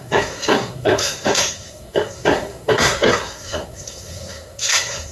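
Mason's trowel scooping dry, fine sand out of a plastic bucket and tipping it into a mason's bucket: a string of about a dozen short, irregular scrapes and swishes.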